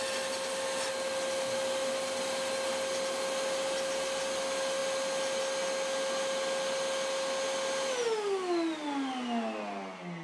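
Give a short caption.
Bandsaw switched on, its motor spinning up quickly to a steady running hum with a clear whine.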